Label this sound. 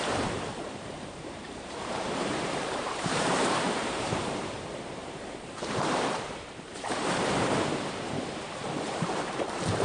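ocean waves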